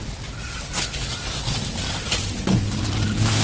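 Thin plastic sheeting rustling and crinkling as it is handled and spread over a car. A sharp click a little under two and a half seconds in, after which a steady low hum sets in.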